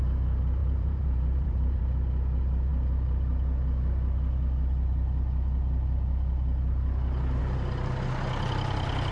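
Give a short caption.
Caterpillar inline-six diesel of a 1989 Peterbilt 379 idling steadily, a deep drone heard from inside the sleeper cab.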